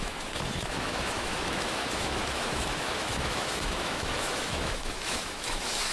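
Snowshoes shuffling and crunching through fresh powder snow: a soft, steady hiss with scattered light clicks. Near the end comes brighter rustling as the snow-covered backpack is handled.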